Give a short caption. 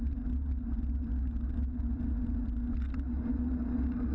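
Steady low rumble of a bicycle ride picked up by a camera mounted on the bike, with scattered sharp clicks and rattles. Road traffic runs beneath it.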